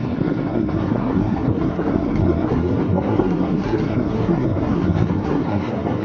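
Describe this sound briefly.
Hazira Express passenger train running at speed, heard from inside a coach by the window: a steady rumble of wheels on the track with scattered clicks from the rail joints.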